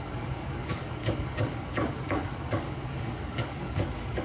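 Kitchen knife chopping fresh culantro on a cutting board: a run of short, uneven knocks, about two a second.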